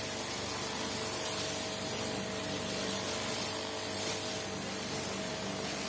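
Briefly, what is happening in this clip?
High-pressure washer running steadily, its pump humming under the hiss of the water jet spraying the metal plates of a plate heat exchanger.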